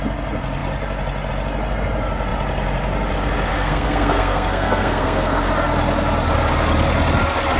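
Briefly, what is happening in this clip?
Kubota M7040 tractor's diesel engine working steadily as it pushes soil with a front dozer blade, growing louder as it comes close.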